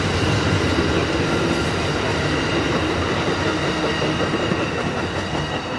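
Amtrak passenger cars rolling past on the rails, a steady rumble of wheels on track with faint high ringing tones, fading slowly as the rear of the train moves away.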